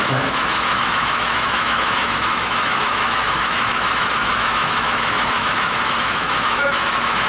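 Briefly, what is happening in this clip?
Spirit box sweeping through radio stations: a steady hiss of radio static.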